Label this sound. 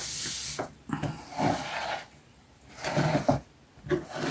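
paintbrush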